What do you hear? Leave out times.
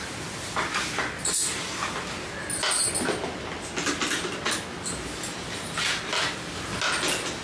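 Irregular clatter and knocks of hard household objects being handled and set down.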